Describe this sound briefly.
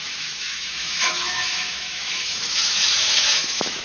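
Garden hose spraying a fine jet of water over a motorcycle: a steady hiss.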